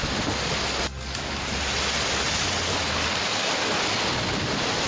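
Wind buffeting the microphone over the rush of the open sea on the deck of a racing sailboat at sea: a steady noise with a brief dip about a second in, cutting off suddenly near the end.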